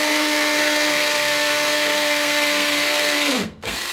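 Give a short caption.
Ryobi cordless drill on hammer action boring an 8 mm masonry bit into solid brick.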